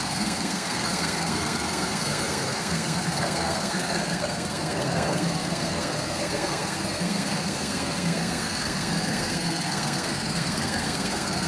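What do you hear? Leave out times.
Gauge 1 model locomotive and coaches running along the track: a loud, steady rushing noise.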